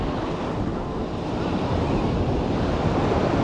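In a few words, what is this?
ocean waves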